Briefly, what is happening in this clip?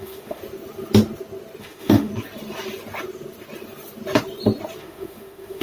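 Hands kneading soft roti dough in a bowl: small sticky squelching and patting sounds, broken by a few sharp knocks.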